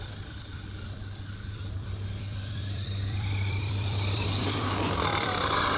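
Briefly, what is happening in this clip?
RC crawler's 13-turn Holmes Hobbies Crawlmaster Sport 540 brushed electric motor and gear train whining as it crawls, the pitch rising and falling with the throttle.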